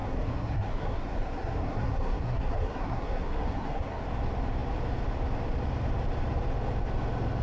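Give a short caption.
Suzuki motorcycle being ridden at city speed: the engine running under a steady rush of wind on the microphone, with a heavy low rumble.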